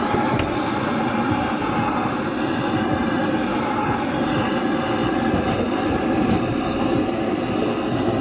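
Handheld gas blowtorch burning steadily, a continuous rushing roar as the chef sears salmon-topped sushi rolls. Two short sharp clicks come about half a second in.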